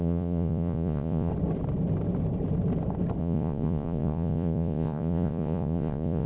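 Vehicle engine and tyres running steadily on a rough dirt road, heard from inside the cab as a constant low rumble, with occasional faint knocks and rattles.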